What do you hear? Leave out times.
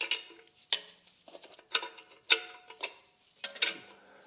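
Ratchet wrench clicking and clinking against the stainless exhaust while an oxygen sensor is tightened into the catalytic converter.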